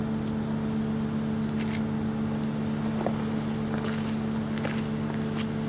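Tour bus engine running with a steady low hum, a few faint clicks over it and one sharper knock about three seconds in.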